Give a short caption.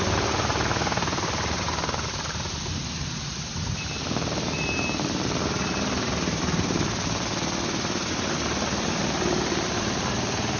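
High-pressure water jets from a wheeled underchassis wash attachment spraying up against a car's underbody: a steady loud hiss and rattle, with a motor running underneath.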